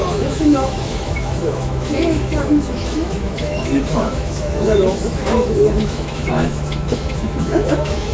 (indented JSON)
{
  "title": "Helgoland, Deutschland - felsenkrug",
  "date": "2012-12-09 17:09:00",
  "description": "felsenkrug, bremer str. 235, 27498 helgoland",
  "latitude": "54.18",
  "longitude": "7.89",
  "altitude": "14",
  "timezone": "Europe/Berlin"
}